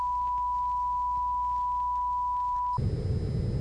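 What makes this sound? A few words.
test tone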